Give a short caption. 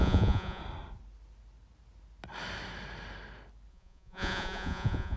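A woman breathing heavily close to the microphone.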